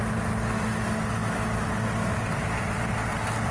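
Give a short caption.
John Deere 6620 Turbo combine running steadily while harvesting corn.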